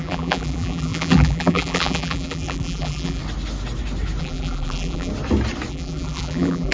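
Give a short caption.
A crinkly cat toy rattled in short bouts.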